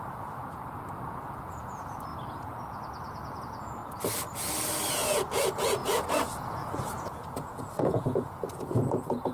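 Cordless drill driving a screw into timber in one short burst with a rising whine about four seconds in, followed by clattering wooden knocks as timber battens are handled and laid down, the loudest a sharp knock about seven and a half seconds in.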